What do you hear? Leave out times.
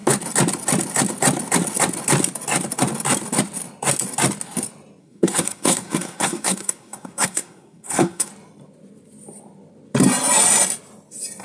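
Cleaver thinly slicing bitter melon on a cutting board: rapid runs of knife strokes tapping the board, two long runs with a short pause between.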